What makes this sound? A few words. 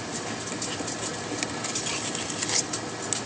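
sticker sheet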